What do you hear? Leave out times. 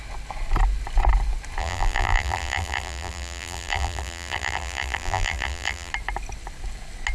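Irregular crunching and sharp clicks of loose shale stones under a dirt bike's tyres as it rolls slowly down a loose slope, over a low wind rumble on the microphone.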